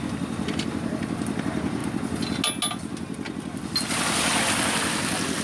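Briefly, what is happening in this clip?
Construction-site machine engine, of the kind driving a concrete mixer and hoist, running steadily with a low drone, with people talking over it. The background changes abruptly a few times.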